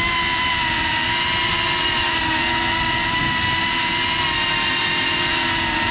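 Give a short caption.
FPV quadcopter's brushless motors and propellers whining steadily in flight, heard from the GoPro on board.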